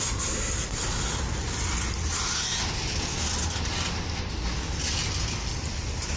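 Cars of a Norfolk Southern intermodal freight train rolling slowly past: a steady low rumble of wheels on rail with metallic scraping and rubbing. A louder scraping hiss rises briefly about two seconds in.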